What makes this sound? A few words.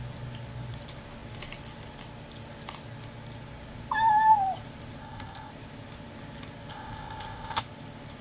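kitten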